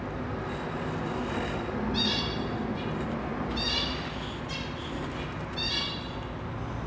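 Three short, high-pitched animal calls, about two seconds apart, over a steady background hiss.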